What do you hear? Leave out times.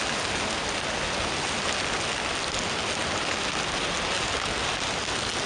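Hokkaido pumpkin and kale sizzling in a frying pan over a wood fire.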